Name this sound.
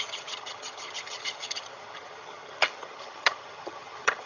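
ratchet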